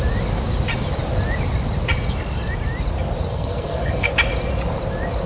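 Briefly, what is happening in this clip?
Outdoor nature ambience: many short bird chirps and calls over a steady low wind rumble, with a thin, steady high-pitched tone above them.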